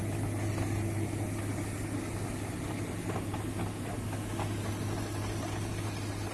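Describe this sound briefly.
Heavy diesel engine of a Komatsu PC200 crawler excavator running steadily close by.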